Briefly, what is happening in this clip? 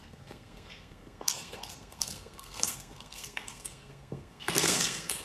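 Close-up eating sounds: wet slurping, sucking and chewing as small pieces of seafood are pulled off metal skewers with the mouth, with many small clicks.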